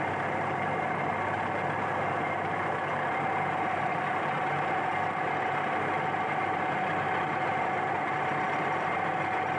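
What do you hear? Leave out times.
Friction stir welding machine running steadily, a mechanical hum with a high whine over it, while its rotating tool is slowly plunged into the butted plates.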